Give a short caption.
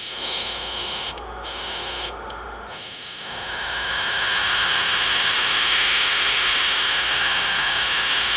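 Gravity-feed airbrush spraying paint: a steady air hiss in long passes, broken by short pauses a few times.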